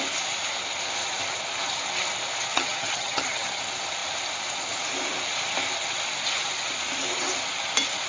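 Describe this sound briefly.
Chopped onions sizzling steadily in hot mustard oil in a kadhai as they turn light golden, stirred with a spatula that taps and scrapes against the pan now and then.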